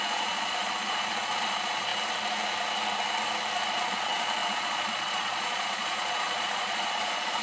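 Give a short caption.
Bench drill press running steadily with a whine while drilling holes through a folding-knife handle.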